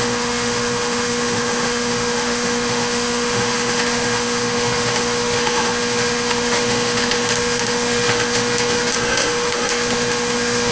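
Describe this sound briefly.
Steady hum of commercial kitchen machinery running, two tones an octave apart over a noisy background, with a few light knocks and clinks of utensils.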